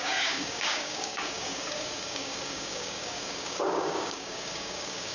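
Diced red onions sizzling in hot oil in a nonstick pan, with a steady hiss. A silicone spatula stirs and scrapes them in the first second or so, and there is a short louder noise about four seconds in.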